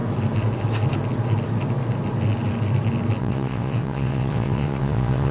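Cabin noise of a 2007 VW GTI cruising at a steady speed: an even low engine hum mixed with tyre and road noise.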